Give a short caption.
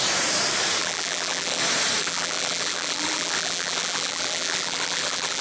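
Steady rush of running water echoing in a cave, broken by two brief dropouts.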